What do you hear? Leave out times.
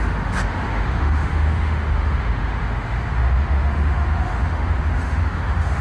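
Steady hum of road traffic with a low rumble underneath.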